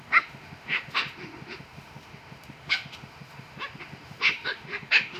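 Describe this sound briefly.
A dog barking in short, sharp single barks and pairs at irregular intervals, over a steady low motor hum.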